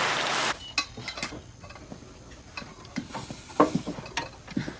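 A loud rush of water, cut off suddenly under a second in. After it comes a string of scattered metallic clinks and knocks from tools working on the pipes under a kitchen sink.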